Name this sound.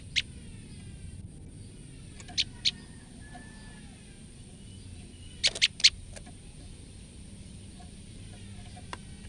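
tailorbird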